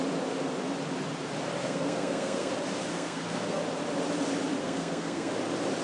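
Motorboat engines droning steadily over the rush of waves and water. The engine pitch drifts slightly up and down.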